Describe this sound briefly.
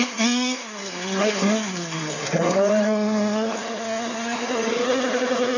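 Rally car engine driven hard on a gravel stage.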